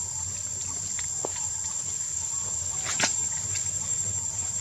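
Insects droning steadily at a high pitch over a low hum, with a few faint clicks, one a little louder about three seconds in.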